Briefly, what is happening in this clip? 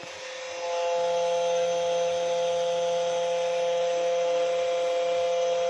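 Xtool Anycut KNC 91 automatic key cutting machine running its cutter through a hard brass key blank: a steady whine with a grinding rasp.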